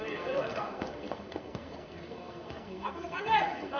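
Stadium ambience of voices: crowd chatter and shouting from the stands and pitch, with one louder shouted call about three and a half seconds in.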